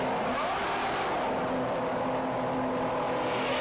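Formula One cars' 2.4-litre V8 engines running very loud at close range as the cars roll into their grid slots, several engines holding steady pitches together. One revs up about half a second in, and another swells louder as it passes near the end.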